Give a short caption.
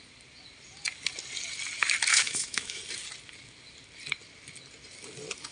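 Scattered crunching and rustling of dry leaf litter and gravelly forest soil as a hand works through the ground around wild mushrooms.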